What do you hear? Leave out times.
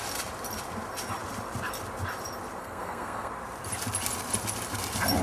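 Lurchers running and playing on a grass lawn: scattered paw thuds and rustles on the turf.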